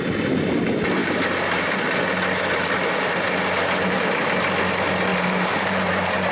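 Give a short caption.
Kubota DC-70 Plus rice combine harvester running steadily while harvesting.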